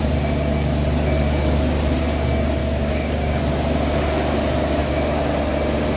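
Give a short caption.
Scania R480 tractor unit's six-cylinder diesel engine idling steadily.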